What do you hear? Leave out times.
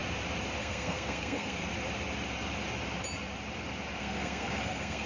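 MSRTC bus diesel engine running steadily under load, heard from inside the driver's cabin.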